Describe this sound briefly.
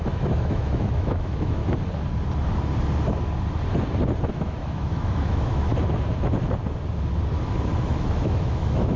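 Wind buffeting the camera microphone on a powerboat under way, over the steady drone of the boat's engine and the rush and slap of the hull through light chop.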